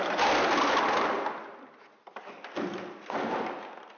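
About 50 empty plastic PET drink bottles poured out of a plastic tote into the hopper of a container-counting machine: a loud, dense clatter of hollow plastic knocking together and against the hopper that fades after a second or so, followed by a shorter clatter about three seconds in.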